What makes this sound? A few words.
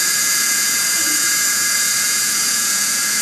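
RC helicopter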